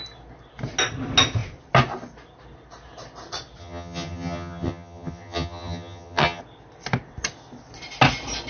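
Cards being dealt and set down on a wooden tabletop: a dozen or so irregular light taps and slaps with quiet gaps between.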